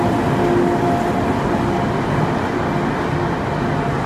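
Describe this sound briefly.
JR 115 series electric train pulling out and accelerating past: wheels rumbling on the rails.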